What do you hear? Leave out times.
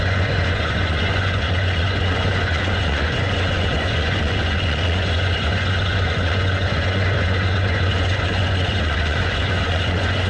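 Box stock outlaw kart engine running steadily, heard on board, with other karts' engines around it.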